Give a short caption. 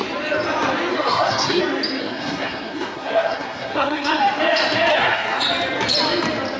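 Basketball game sounds in a gymnasium: a ball bouncing, short high sneaker squeaks on the hardwood floor and crowd voices echoing in the hall.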